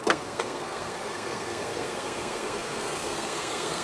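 Electric motor of a panoramic sunroof running steadily as the glass panel slides open, with two sharp clicks just after the start and the hum growing slowly louder.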